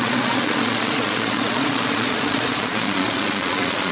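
Steady rushing noise of a commercial kitchen, with gas burners running under large pots of water, and a faint tick about three seconds in.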